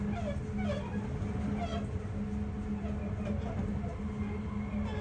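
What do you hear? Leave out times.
Running sound of a Sotetsu 8000 series electric train (Hitachi GTO-VVVF) heard from inside the car: a steady rumble of wheels on track under a constant low hum.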